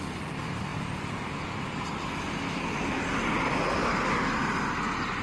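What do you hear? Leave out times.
Road traffic going by: motorbikes and cars pass on the road.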